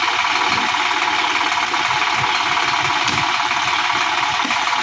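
Sonalika DI-50 RX tractor's diesel engine running steadily at low revs while the tractor sits stuck in mud.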